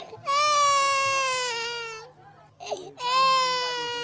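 A baby crying: two long wails of about two seconds each, sliding slightly down in pitch, with a short gasping breath between them.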